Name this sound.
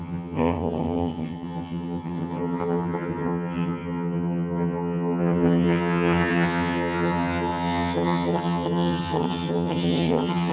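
dog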